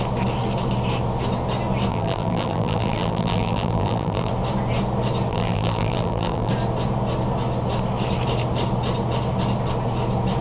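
Rhythmic scraping of a stick stirring tinted epoxy resin, about three strokes a second, over a steady low hum.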